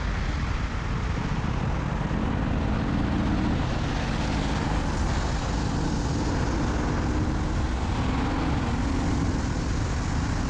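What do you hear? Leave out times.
Steady noise of a car driving: engine and tyre noise without a break.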